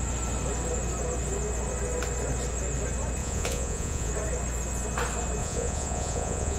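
Trading cards being handled: a few faint, separate clicks over a steady high-pitched whine and a low hum.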